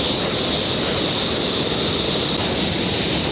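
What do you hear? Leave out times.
Mountain waterfall cascading over rocks: a loud, steady rush of water that never lets up, with a high hiss running through it.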